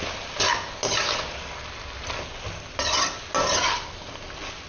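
A metal spatula stirs brinjal and potato pieces coated in spice powders around a metal kadai, with a few scraping strokes against the pan over a low sizzle of the vegetables frying in oil.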